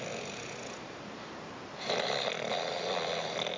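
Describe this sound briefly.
A man snoring in his sleep.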